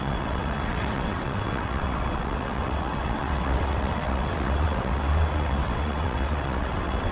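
Steady distant low rumble of vehicle engines, swelling a little in the middle and then easing back, over a faint steady high tone.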